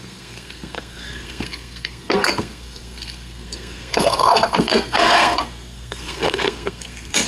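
Glass and ceramic ornaments being handled and set down on a table: scattered light clinks and knocks, with a longer run of clattering about four to five and a half seconds in.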